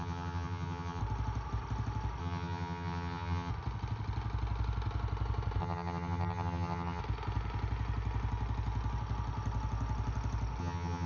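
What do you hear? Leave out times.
Honda JL 110cc single-cylinder four-stroke motorcycle engine running on a stand.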